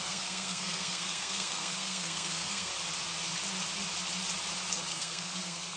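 Steady rain falling: an even hiss with faint scattered drop ticks, over a low wavering hum.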